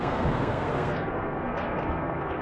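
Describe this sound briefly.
Heavy downpour of rain.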